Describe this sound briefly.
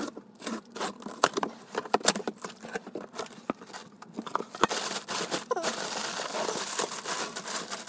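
Plastic bag, bubble wrap and packing paper crinkling and rustling as they are pulled out of a cardboard box.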